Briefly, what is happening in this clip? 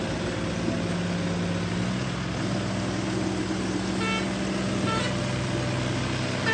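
A tractor's diesel engine runs under load as it works along a rough, rock-strewn dirt road.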